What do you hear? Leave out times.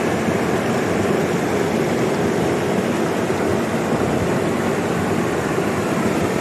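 Shallow rocky stream flowing over stones below a small cascade: a steady, even rush of water.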